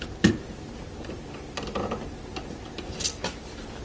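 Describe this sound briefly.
Scattered light clicks and taps from handling a loose wall outlet in its broken metal electrical box, irregular and spread across the whole stretch.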